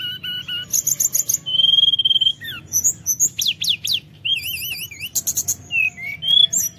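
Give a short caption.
Hill blue flycatcher singing vigorously, an almost unbroken run of varied clear whistled phrases mixed with fast trills and high chips.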